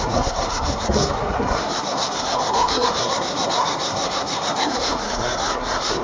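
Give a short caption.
Leather-gloved hands scooping wet cement from a plastic tub and rubbing and smoothing it onto a sculpture: a steady run of gritty rubbing and scraping strokes.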